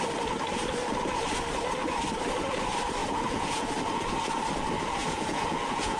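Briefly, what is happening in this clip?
Mountain bike coasting down a track of packed snow: tyre rumble and rattling knocks from the bike over the bumps.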